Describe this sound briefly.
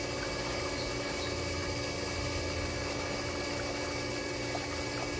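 Steady hum of a running motor with a few constant tones, over light splashing of water as people swim.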